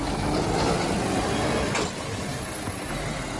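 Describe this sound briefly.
Side-loader recycling truck's diesel engine running while its automated arm grabs, lifts and lowers wheelie bins. The engine pitch rises and falls as the hydraulics work, and sharp clanks come from the arm and bins several times.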